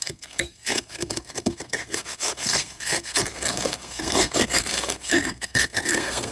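A knife blade scraping and digging into dry soil and leaf litter around the base of a termite mushroom: a dense, irregular run of scratches and rustles.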